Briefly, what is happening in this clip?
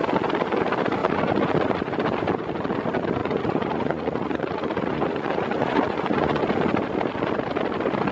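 Mondial Turbo Force 8 40 cm eight-blade fan running at its top speed: a loud, steady rush of moving air with the motor's hum, heard close in front of the grille.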